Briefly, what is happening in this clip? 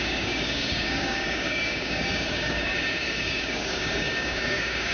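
Lockheed F-104 Starfighter's J79 turbojet running at taxi power: a steady, loud jet roar with a high, steady compressor whine on top.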